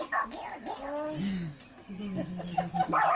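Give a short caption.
A baby laughing and squealing in a string of short, high calls that rise and fall in pitch, with brief pauses between them, while an adult plays with her.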